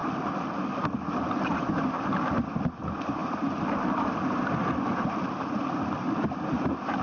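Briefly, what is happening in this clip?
Small stream rapids rushing and splashing close to the microphone, a loud steady wash of whitewater.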